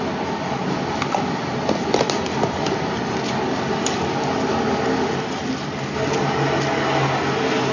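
Hands handling dog kibble in a ceramic bowl and a zip-top plastic bag: a few sharp clicks and crinkles, the loudest about a second in and a small cluster a second later, over a steady background hum.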